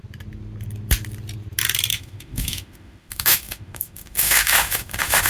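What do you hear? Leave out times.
Plastic wrapping on a roll of washi tape being torn and crinkled as it is peeled off by hand. A click and a few short rustles come first.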